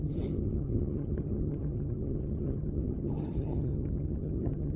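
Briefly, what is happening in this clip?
Steady wind buffeting the microphone of an Insta360 ONE X2 action camera as a bicycle coasts downhill at speed, a loud low rumble.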